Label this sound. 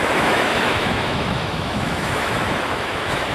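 waves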